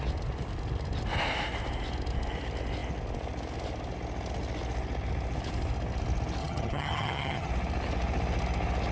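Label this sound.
engine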